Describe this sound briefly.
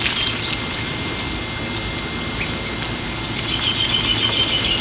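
A flock of young ducklings peeping softly over steady outdoor background noise.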